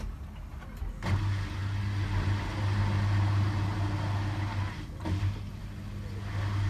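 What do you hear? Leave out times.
Hotpoint WMFUG 942 washing machine.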